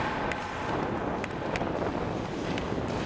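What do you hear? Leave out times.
Hockey pucks and sticks knocking and thudding against the boards at irregular intervals, with an occasional sharp ping, over the steady din of an ice rink.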